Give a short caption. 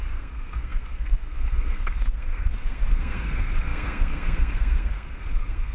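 Wind rumbling on a helmet camera's microphone as a mountain bike rolls fast down a dry, rocky dirt trail, with the hiss and rattle of the bike riding over the ground swelling and easing.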